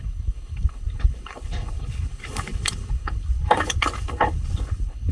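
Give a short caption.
Flat stones knocking and scraping against each other as they are lifted and set by hand into a dry-stone wall: irregular clacks and clunks.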